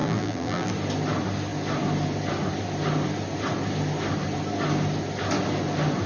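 Indesit front-loading washing machine tumbling a wet load of towels: a steady low motor hum that swells about once a second, with soft regular sloshing and ticks from the turning drum.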